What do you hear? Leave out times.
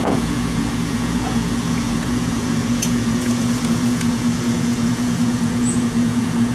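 A steady low mechanical hum over a faint background hiss.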